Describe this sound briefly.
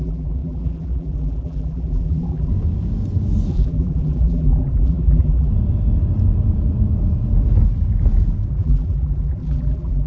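A car driving: a steady low rumble of engine and road noise, with a few sharp knocks.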